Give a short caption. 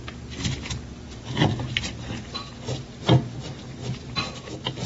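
Screwdriver loosening the rusty frog screws on an old Shelton cast-iron hand plane: faint scraping with a few sharp metal clicks and knocks.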